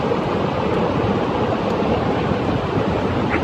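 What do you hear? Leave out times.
Steady rushing of flowing water, an even noise that holds constant throughout.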